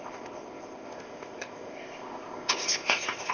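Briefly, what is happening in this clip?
Brittle pieces of freeze-dried egg being scraped and tipped off metal freeze-dryer trays into a plastic zip bag.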